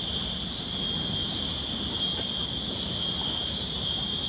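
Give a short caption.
Crickets and other insects trilling in a dense, steady chorus, a shrill sound layered in several pitches.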